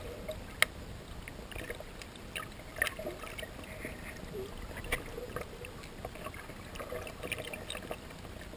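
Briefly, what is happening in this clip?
Muffled underwater sound picked up through a camera's waterproof housing.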